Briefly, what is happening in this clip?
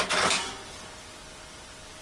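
Metal clinks and clatter of Allen keys and the steel legs of a Petromax gas table being screwed together.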